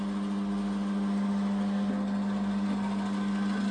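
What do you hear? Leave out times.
Electric potato slicer's motor running at a steady speed while it cuts potatoes into wavy slices: a loud, constant low hum with a whirring hiss over it.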